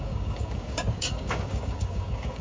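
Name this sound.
vehicle engine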